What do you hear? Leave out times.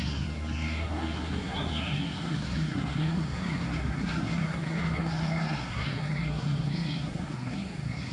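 Outdoor ambience: small birds chirping throughout over a steady low hum.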